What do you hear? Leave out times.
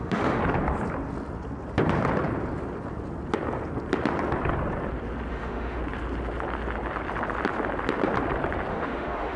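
Aerial firework shells bursting.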